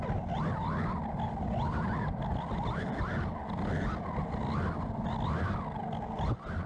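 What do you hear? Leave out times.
Onboard sound of a 1:8 scale electric R/C buggy's Hobbywing 3600kv brushless motor and drivetrain, whining up and down in pitch over and over as the throttle is worked, over steady rumble from the tyres on dirt. A few sharp knocks break in along the way.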